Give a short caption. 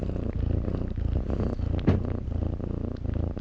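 Kitten purring while being stroked by hand: a steady, rapid low rumble that breaks off briefly a few times.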